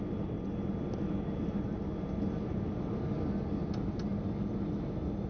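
Steady cabin noise of an Airbus A320-216 on final approach, heard at a window seat over the wing: its CFM56 engines and the airflow make an even low drone with a faint steady whine above it.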